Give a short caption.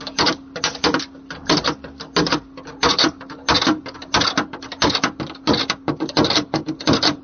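Stud-welder dent puller pulsing against a truck door's dented sheet-metal panel.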